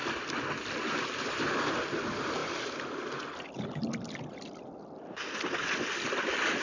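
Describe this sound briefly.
Shallow river water splashing and churning as a brown bear charges through it hunting salmon.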